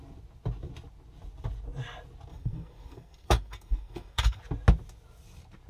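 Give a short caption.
Handling noise as a thick black power cable is pulled and worked into place by hand: scattered bumps, rubbing and rustling.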